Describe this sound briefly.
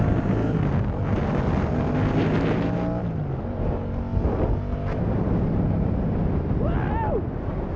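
Yamaha FZ-07's 689 cc parallel-twin engine pulling away.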